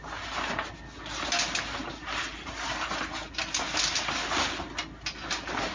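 Fabric bike cover rustling and swishing in irregular rustles as it is shaken out and pulled down over a folded bicycle.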